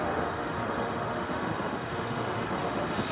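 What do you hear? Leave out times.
Wind buffeting the microphone of a moving motorcycle, over the steady running of small motorcycle engines riding alongside.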